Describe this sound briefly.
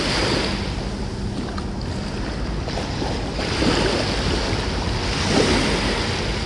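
Small waves washing up onto a sandy beach in a rushing wash that swells and fades several times, with wind buffeting the microphone.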